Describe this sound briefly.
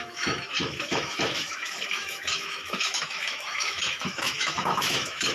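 Long knife chopping and cutting through a blue marlin's body to split it: a run of irregular knocks.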